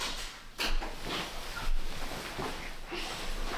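Rustling and a few short knocks from things being handled in a room, with the sharpest knock about two seconds in.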